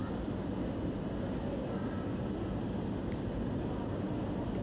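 Busy city street ambience: a steady low rumble of traffic mixed with murmuring voices.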